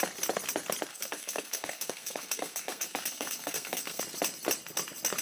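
A crowd applauding: many sharp, separate handclaps, stopping suddenly near the end.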